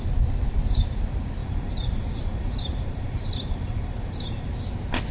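A slingshot firing an 11 mm steel ball: one sharp, loud snap about four and a half seconds in, followed a quarter second later by a fainter knock. A bird chirps throughout, a short high note about once a second.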